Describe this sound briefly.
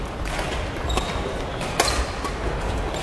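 Badminton rally on a wooden sports-hall court: rackets hit the shuttlecock in sharp, irregular cracks.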